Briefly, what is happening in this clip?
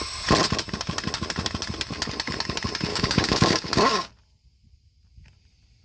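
Impact wrench with an 18 mm socket on an extension, loosening a truck starter's mounting bolt. It runs for a moment.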